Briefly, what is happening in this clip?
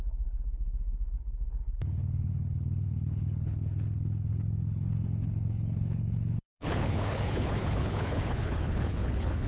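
A motorcycle engine running on the move.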